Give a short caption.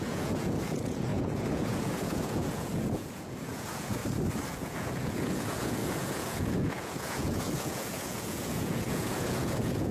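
Wind rushing over the microphone of a skier's camera at speed, with the hiss of skis sliding on packed piste snow.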